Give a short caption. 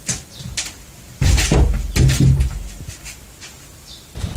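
A cat jumping at a wardrobe door and batting at its handle.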